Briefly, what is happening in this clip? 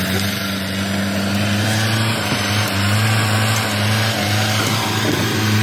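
LKT forestry skidder's diesel engine working under load as its front blade digs and pushes soil.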